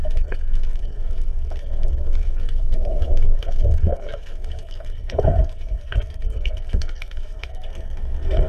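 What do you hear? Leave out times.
Underwater sound heard through a camera's waterproof housing as a spearfishing diver swims.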